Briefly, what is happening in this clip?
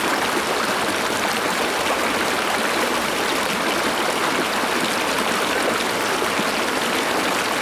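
A natural stream flowing steadily, a constant rush of running water with no change in level.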